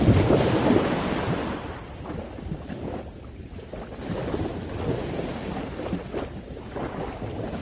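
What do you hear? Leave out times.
Sea waves washing onto the shore.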